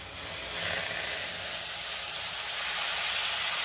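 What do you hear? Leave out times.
Hot water poured into fried masala paste in a hot kadhai, hissing and sizzling loudly as it hits the hot oil and flashes to steam.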